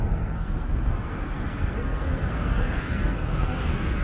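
Busy city street ambience: a steady low rumble, likely traffic, with faint voices of passers-by.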